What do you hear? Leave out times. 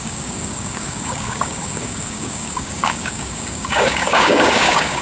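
Water sloshing and splashing as a person wades through shallow muddy water and feels under the surface with her hands.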